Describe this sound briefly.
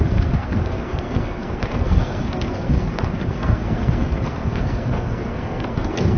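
Wind buffeting a handheld camcorder's microphone on an open ship's deck.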